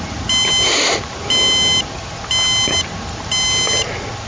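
Rocket flight altimeter beeping out its recorded peak altitude as counted beeps: half-second beeps at a steady pitch, about one a second, four in all. A short breathy rush of noise about a second in.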